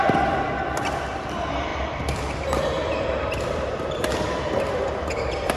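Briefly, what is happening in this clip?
Badminton rackets striking a shuttlecock in a doubles rally.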